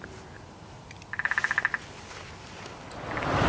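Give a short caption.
A woodpecker drumming on a tree in two short rapid rolls.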